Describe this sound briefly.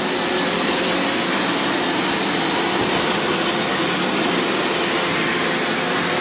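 Robot vacuum cleaner running.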